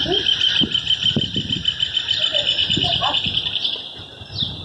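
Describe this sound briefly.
Outdoor ambience.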